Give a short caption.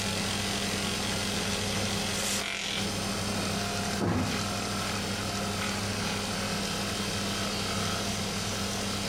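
Corded Magnessage handheld massager running with a steady low hum while held against a cat's fur, with a few brief rustles and knocks from handling.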